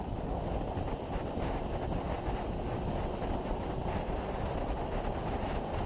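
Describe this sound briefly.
Honda CB600F Hornet's inline-four engine accelerating through the gears: its pitch climbs.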